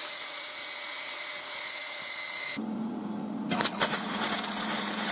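Angle grinder with a cutting disc slicing through square steel tube, a steady whine. About two and a half seconds in it gives way to a low steady hum, and then the crackle and sizzle of a MIG welder laying a bead.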